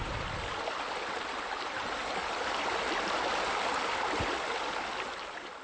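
Water falling and splashing steadily into a pool from spout water features, a low rumble dying away about half a second in, then the water sound fading out in the last second.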